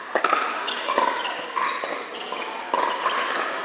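Pickleball rally: a series of sharp pops from paddles striking the plastic ball, several in quick succession, each with a short ring, echoing in a large indoor court hall.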